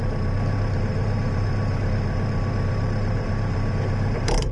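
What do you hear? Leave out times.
Diesel engine of a snow-clearing vehicle running steadily.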